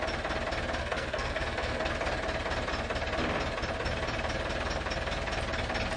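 Massey Ferguson tractor's diesel engine running steadily with a rapid, even clatter and a steady tone alongside.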